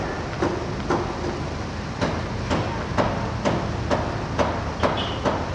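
A series of sharp clicks or knocks, roughly two a second at uneven spacing, over steady street traffic noise.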